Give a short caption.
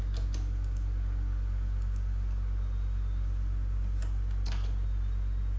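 Scattered clicks and keystrokes on a computer keyboard and mouse, a few at a time with gaps between, over a steady low hum.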